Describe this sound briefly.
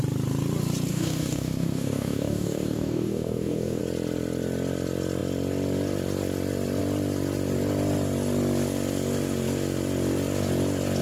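Motorcycle engine running steadily under way on a ride up a dirt road.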